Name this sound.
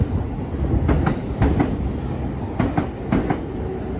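train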